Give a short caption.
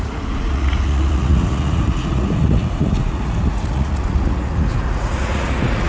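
Articulated MAZ-105 city bus's diesel engine pulling away from a stop, with road traffic around it.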